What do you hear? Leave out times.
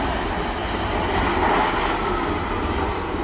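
Jet engines of a large swing-wing military jet running loud at high power during an aborted takeoff run off the runway.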